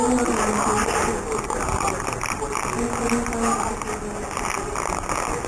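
Crinkling and light tapping of a plastic instant-ramen seasoning sachet as the powder is shaken out of it, a run of small irregular clicks and rustles.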